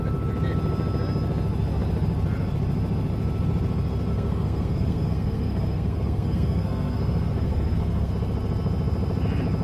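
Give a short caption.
Robinson R66 turbine helicopter in level flight, heard from inside the cabin: a loud, steady rotor and engine drone with thin, steady high-pitched whines above it.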